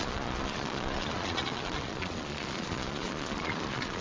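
A large herd of long-haired hill goats on the move over a stony track: a steady shuffle of many hooves on rock, with faint bleats.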